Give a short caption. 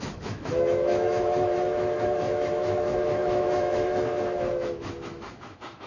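Five-chime steam whistles on Cumbres & Toltec K-36 narrow-gauge steam locomotives. First No. 489's Nathan 5 chime blows a series of long blasts and one short toot, with the locomotive's exhaust chuffing in between.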